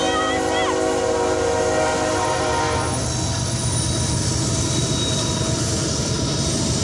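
Diesel freight locomotive's air horn sounding one long chord for about three and a half seconds at the grade crossing, then the locomotive and cars rumbling steadily past with wheel noise.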